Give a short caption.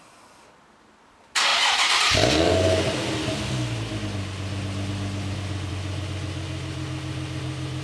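Nissan 350Z's 3.5-litre V6 breathing through a Buddy Club aftermarket single exhaust.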